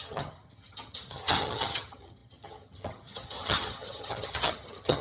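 Metal baking pans clattering and scraping as they are rummaged through and pulled from a stack in a kitchen cabinet, ending in a sharp knock about five seconds in.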